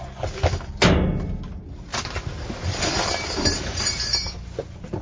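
Junk being shifted in a dumpster: a loud clunk about a second in, then a couple of seconds of clattering and clinking glass, over a steady low hum.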